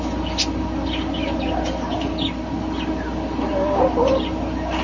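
Steady background hum with scattered light clicks and knocks. About four seconds in there is a short, wavering animal call.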